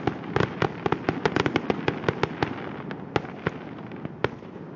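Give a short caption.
Fireworks display: shells bursting in a rapid, irregular string of sharp bangs.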